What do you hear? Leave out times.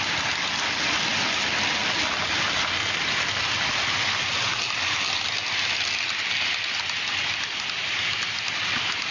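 Model trains running on a layout: a steady whirr and rumble of locomotive motors and wheels rolling on the track.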